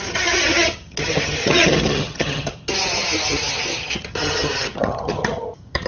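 Power drill driving Phillips screws into the desktop: the motor whine speeds up and slows down in several short runs with brief pauses between them.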